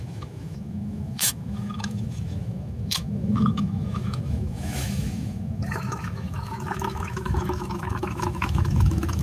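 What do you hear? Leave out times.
Rum and coke being mixed in a stainless steel camping mug: a few sharp clicks and snaps as a bottle cap and a drinks can are opened.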